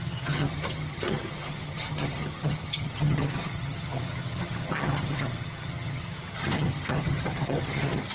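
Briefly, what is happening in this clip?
Irregular wooden knocks and scrapes as a plywood deck panel is moved and set down and hands work in the opening beneath a boat deck, about a dozen sharp knocks spread unevenly through.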